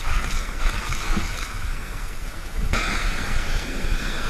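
Low wind rumble on the microphone with a few light splashes from calm water. About two and a half seconds in, the sound cuts abruptly to steady surf washing in over the beach.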